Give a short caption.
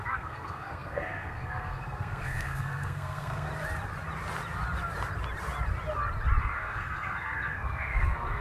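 A large flock of wild geese calling together.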